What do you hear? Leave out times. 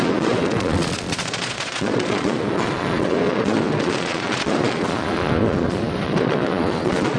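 Dense fireworks barrage: aerial shells and firecrackers banging continuously in quick, overlapping succession.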